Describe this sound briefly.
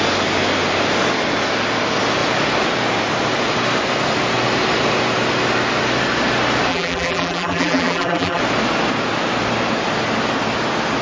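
Jet noise from a landing Boeing 777-300ER's two GE90-115B turbofan engines: a steady rushing noise with a faint hum underneath.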